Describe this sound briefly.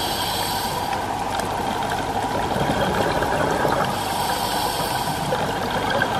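Scuba diver's breathing underwater.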